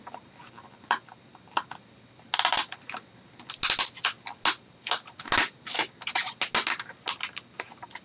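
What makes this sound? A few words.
shrink wrap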